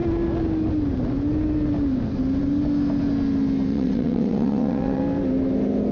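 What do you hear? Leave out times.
Sport motorcycle engine at speed, heard from on the bike with wind rush, its revs rising and falling through gear changes.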